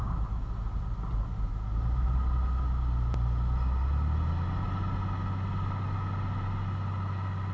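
Massey Ferguson 6499 tractor's six-cylinder diesel engine running steadily under load while pulling a six-furrow plough, its low rumble easing about halfway through.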